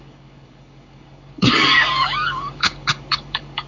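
A person laughing: a sudden high, wavering burst about one and a half seconds in, then a run of short breathy laughs that fade away.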